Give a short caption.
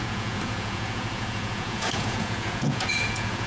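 Tweezers and a smartphone's metal frame being handled on a silicone repair mat during disassembly.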